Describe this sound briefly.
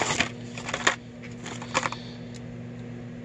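Plastic zip-top bags and blister-carded Hot Wheels cars crinkling and rustling as a hand rummages through a plastic tote.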